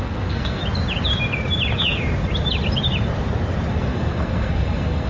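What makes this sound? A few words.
bird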